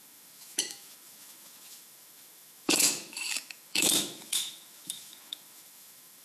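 Nunchaku and other metal-fitted hand weapons being picked up and handled: a few sharp metallic clinks and rattles with brief ringing, the loudest about three and four seconds in, a fainter click near the start and a couple of light ones near the end.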